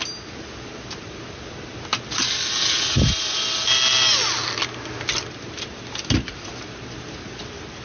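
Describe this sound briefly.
Clicks and knocks of plastic parts of a cordless phone base being handled and pried at, with two short spells of high whirring from a small motor, the pitch sliding as it runs.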